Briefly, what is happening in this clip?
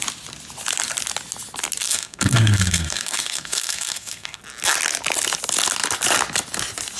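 A plastic trading-card pack wrapper crinkling and being torn open by hand.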